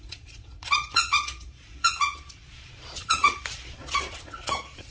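Squeaker inside a plush dog toy squeaking, about eight short, high squeaks all at the same pitch: three in quick succession about a second in, then single squeaks spaced out to near the end.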